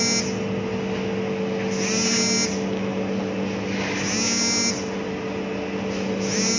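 Deck baking oven's timer buzzer sounding a short high buzz about every two seconds, four times, over a steady electrical hum; the timer signals that the bake is finished.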